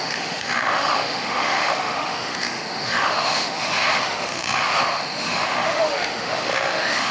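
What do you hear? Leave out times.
Radio-controlled helicopter flying 3D aerobatics: a steady high whine from the rotor head and drive, with repeated swelling whooshes of blade noise and shifts in pitch as it manoeuvres.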